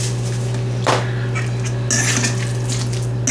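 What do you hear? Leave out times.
Metal spoon stirring a thick stuffing paste in a stainless steel mixing bowl, scraping and clinking against the bowl.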